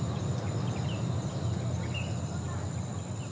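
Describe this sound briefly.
Outdoor hillside ambience: a steady high insect trill with scattered short bird chirps over a low rumble.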